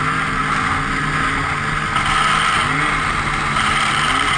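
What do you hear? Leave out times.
Polaris snowmobile engine running under way.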